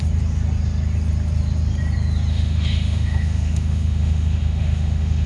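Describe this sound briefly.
A steady low hum, unchanged throughout.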